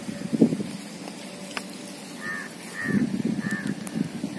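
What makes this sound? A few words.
hose fitting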